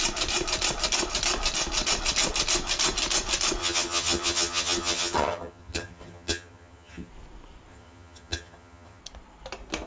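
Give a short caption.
Coffee beans rattling and swishing inside a lidded saucepan as it is shaken over a gas burner, during a light roast just past first crack. The fast rattle comes in two long bouts.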